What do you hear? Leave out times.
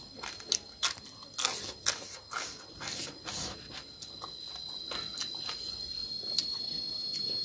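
Close-up eating sounds: rice and pork mixed by hand on a steel plate and chewed, a string of sharp, wet clicks and smacks.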